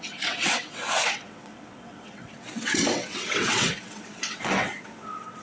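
A school bag being unpacked: books and other things taken out of it make a string of separate rustles, clatters and soft knocks.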